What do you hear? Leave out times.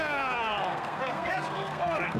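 A radio play-by-play announcer's excited call of a touchdown.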